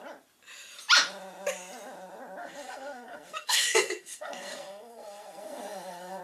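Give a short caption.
A small black pet dog growling without letup, with a few sharp, louder outbursts, angered by air being blown in its face.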